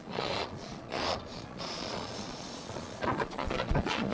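Hard puffs of breath blown into latex balloons, one after another. About three seconds in they give way to a louder patch of rubbing and squeaking as an inflated balloon is handled.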